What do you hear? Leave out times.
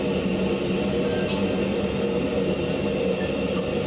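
Steady loud noise of a commercial kitchen's gas stove burners and extraction running.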